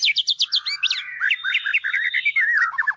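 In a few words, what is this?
white-rumped shama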